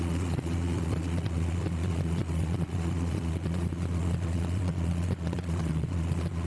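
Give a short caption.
Motorcycle engine running at a steady cruising speed, holding an even pitch, under a continuous rush of wind and road noise.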